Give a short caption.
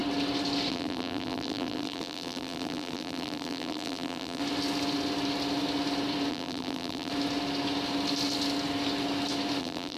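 Electric water pump by a water storage tank running steadily.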